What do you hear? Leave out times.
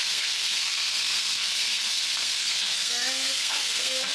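Food frying in hot oil in a pan: a steady sizzle that holds unbroken, with a few faint clicks.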